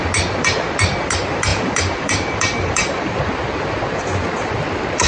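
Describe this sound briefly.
A mallet driving a tent stake.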